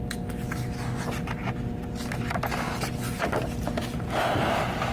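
A page of a hardcover picture book being turned and smoothed down: light paper clicks and taps, a sharper tap about three and a half seconds in, then a short paper swish. A faint steady hum runs underneath.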